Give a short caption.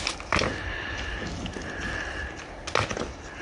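Mostly quiet.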